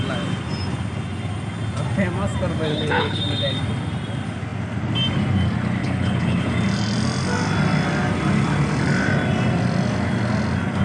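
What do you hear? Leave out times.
Auto-rickshaw ride through heavy city traffic: the three-wheeler's engine runs steadily under the general traffic noise. Vehicle horns honk several times.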